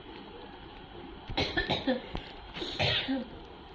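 A person coughing: a short run of coughs about one and a half seconds in, a sharp click, then one more cough about three seconds in.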